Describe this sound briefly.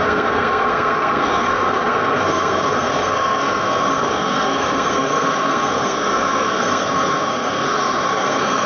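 Metal lathe running as a parting tool cuts into a spinning steam pipe ring, parting it off. The steady cutting noise carries high-pitched whining tones.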